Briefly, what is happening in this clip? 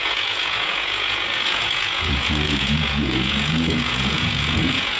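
Stick arc welding on steel square tubing: the arc crackles and sizzles steadily the whole time.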